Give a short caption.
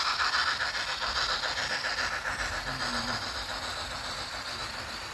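00 gauge model trains running on the track, a fast, even rattling clatter of wheels and motors.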